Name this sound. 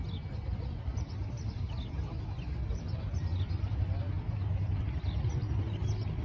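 horse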